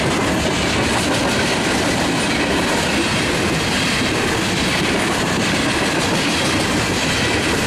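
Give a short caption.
Long string of freight cars, open-top coal hoppers and gondolas, rolling past at a steady speed: the steel wheels clickety-clack on the rails over a continuous loud rumble.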